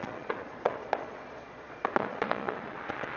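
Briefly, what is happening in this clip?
Aerial fireworks shells bursting in a string of sharp bangs at uneven intervals, a dozen or so, over a continuous rumble.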